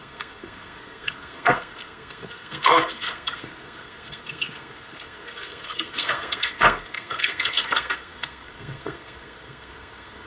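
A few sharp clicks and small metallic taps and scrapes from handling a rusty pressed-steel toy truck and its loose metal parts on a wooden bench. The loudest click comes about two and a half seconds in, and a quick run of small ticks follows later.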